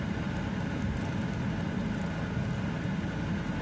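Steady low rumble inside an airliner's cabin as it taxis on the ground: engines running at low power and the hum of the cabin.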